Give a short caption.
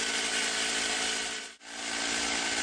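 Parkside PBH 1500 F6 1500 W SDS-plus rotary hammer drilling into a concrete block, running steadily with its hammer action.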